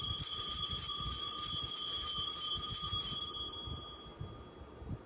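Altar bell shaken rapidly, several strikes a second, ringing out for the elevation of the chalice at the consecration. The ringing stops about three and a half seconds in and dies away within half a second.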